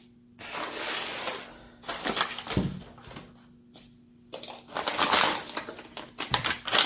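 Brown packing paper rustling and crinkling in several rounds as it is pulled from around shotgun barrels in a cardboard box, loudest near the end. A low thump comes about three seconds in.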